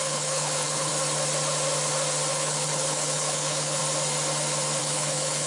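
Iscar EFSI-E44 solid-carbide endmill slot milling in a spinning machine spindle: a loud, steady cutting noise with a steady low hum and a couple of steady higher tones, unchanging throughout.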